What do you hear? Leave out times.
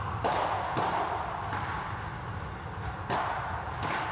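Padel rally: a padel ball struck back and forth with rackets and bouncing on the court, about eight sharp pops at uneven intervals, each with a short echo, over a steady low rumble.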